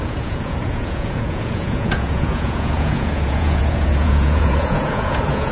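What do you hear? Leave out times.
City street traffic: cars and other motor vehicles going by, with a steady rush of road noise and a low engine rumble that swells and fades.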